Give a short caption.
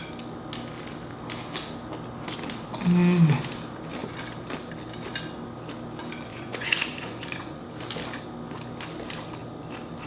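Close-miked eating of a seafood boil: chewing shrimp and peeling crawfish shells with the fingers, giving soft wet mouth sounds and scattered small clicks over a faint steady hum.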